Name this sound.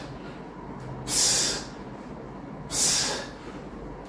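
breathing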